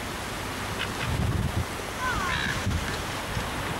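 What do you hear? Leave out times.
Birds calling outdoors.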